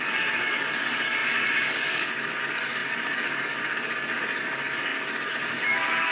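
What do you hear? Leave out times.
Sound decoder in an N-scale VIA Rail F40PH-2D model locomotive playing a steady diesel prime mover running sound through its tiny onboard speaker, thin with no bass.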